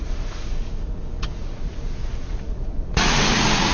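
Low steady hum inside the cabin of an idling car, with a single faint click about one and a half seconds in. Near the end the sound cuts abruptly to a steady outdoor hiss.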